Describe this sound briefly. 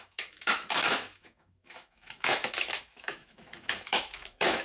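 Rigid plastic toy packaging crackling and snapping as it is pried and pulled apart by hand, in irregular bursts.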